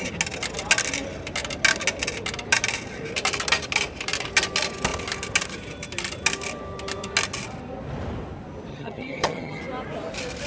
Two girls and a guy at the ticket vending machine on a station platform, trying to figure out what option is the right one for a 1-day ticket ("Tageskarte"). [I used the Hi-MD-recorder Sony MZ-NH900 with external microphone Beyerdynamic MCE 82]